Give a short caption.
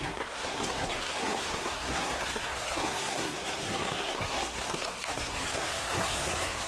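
Horses wading through shallow lake water, their legs splashing and sloshing steadily.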